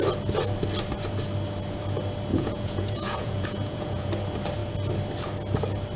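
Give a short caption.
Silicone spatula scraping sponge cake batter out of a mixing bowl into a springform pan: soft scrapes and light taps, over a steady low hum.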